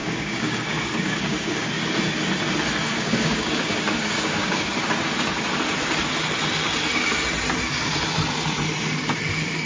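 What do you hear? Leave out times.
Fleischmann H0 model steam tank locomotive running along the track with a train of goods wagons.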